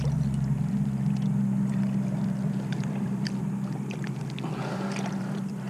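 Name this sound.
fish splashing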